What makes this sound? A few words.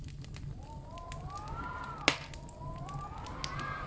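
fireplace fire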